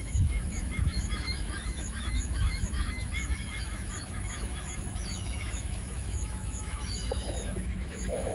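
A chorus of many birds calling at a waterbird colony: overlapping short chirps and honking calls, thickest in the first half, with a brief lower call near the end. A low rumble runs under it, with two low bumps about half a second in.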